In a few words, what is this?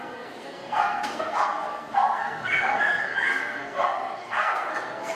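dog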